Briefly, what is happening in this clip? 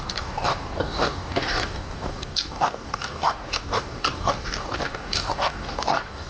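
Close-miked eating: crunchy bites into a raw green chili pepper and chewing, heard as a run of sharp, irregular crunches.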